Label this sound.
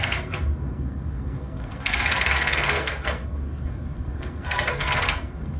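steam iron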